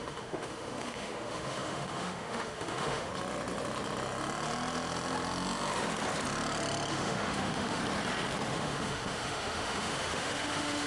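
A motor scooter's small engine rides past. It grows louder to a peak about halfway through, with its pitch sliding as it goes by. Near the end a car's engine runs close by as the car drives past.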